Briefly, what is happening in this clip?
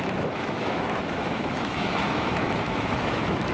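Kubota rice combine harvester running as it works the field, with wind on the microphone.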